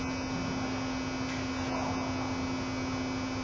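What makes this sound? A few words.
electrical hum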